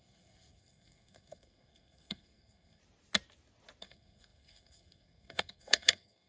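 A few sharp, separate mechanical clicks and clacks from handling a Cobray Terminator 12-gauge shotgun between shots, with two clicks close together about five and a half seconds in.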